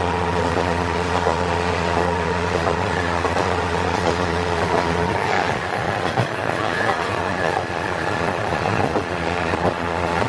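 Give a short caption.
KiHa 40 diesel railcar under way.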